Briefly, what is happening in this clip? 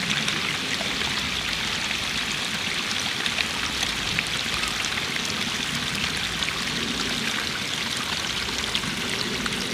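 A dense swarm of magur catfish fry churning the water surface as they feed, a steady fine splashing made of countless tiny splashes.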